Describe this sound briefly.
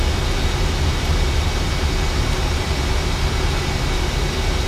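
Steady low rumble of an Airbus A320 flight deck in descent: airflow and air-conditioning noise.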